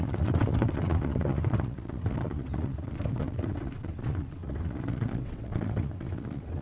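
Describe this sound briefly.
Plastic wheelie bin rolling on its wheels across a tarmac driveway: a rumbling, clattering rattle that grows fainter as the bin is pulled away.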